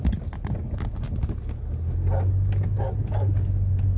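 Car moving slowly, heard from inside the cabin: a steady low engine and road hum, with scattered clicks and crunches from the tyres on gravel. A single sharp knock comes just after the start.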